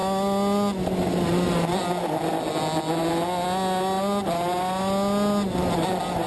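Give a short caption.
A shifter kart's two-stroke engine heard from onboard at racing speed. It revs up through the gears in quick upshifts, each a short rising whine that breaks and climbs again, and it drops back with a rougher note when braking and downshifting for corners. This pattern repeats several times.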